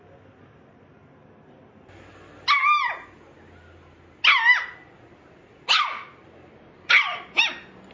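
Toy poodle barking: about five short, high-pitched barks a second or so apart, each dropping in pitch, the last two close together.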